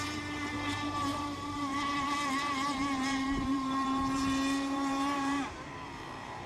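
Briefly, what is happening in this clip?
Radio-controlled racing boat's motor running flat out as the boat speeds around the course, a steady high engine note that wavers slightly.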